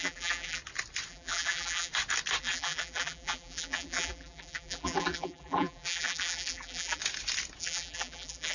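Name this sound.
plastic wrap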